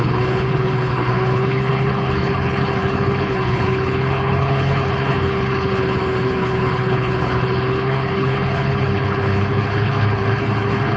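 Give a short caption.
Snowmobile engine running at a steady riding speed, heard from on the machine.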